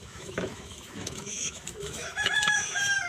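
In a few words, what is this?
animal call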